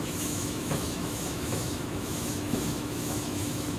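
Whiteboard eraser wiping across a whiteboard in quick back-and-forth strokes, about three a second. A steady low hum from the room runs underneath.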